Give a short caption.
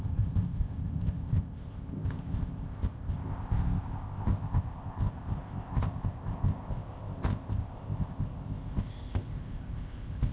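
Wind buffeting a bike-mounted action camera's microphone while cycling, over passing road traffic that swells and fades.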